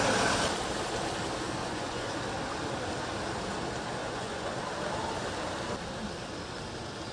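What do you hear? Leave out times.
Flood water sloshing and splashing along a waterlogged street as vehicles wade through it.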